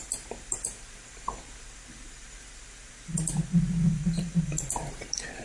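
Computer mouse clicks in near silence: a few short sharp clicks, in quick pairs, about half a second to a second and a quarter in, then a faint low sound with a few more clicks near the end.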